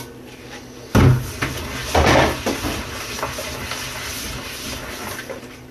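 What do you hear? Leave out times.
Stripped cast iron skillet being scrubbed with a stainless steel brush and rinsed in a stainless steel sink.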